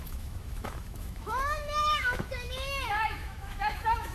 equipment used: Edirol R-09
Cub scouts ascending Mont Royal
Montreal, QC, Canada, 18 June